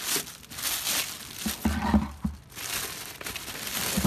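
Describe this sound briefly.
Clear plastic bag crinkling in repeated bursts as it is handled and shaken out, tipping dried bread crusts into a plastic bucket.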